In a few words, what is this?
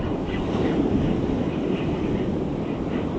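ocean surf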